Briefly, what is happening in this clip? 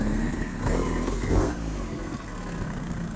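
Trials motorcycle engines revving, the throttle opened and closed again and again so the pitch rises and falls repeatedly, as the bikes pick their way up a rocky gully.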